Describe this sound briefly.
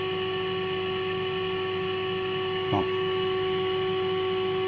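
A valve radio's loudspeaker sounding a steady test tone from the signal generator, with mains hum under it.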